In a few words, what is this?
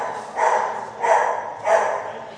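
dog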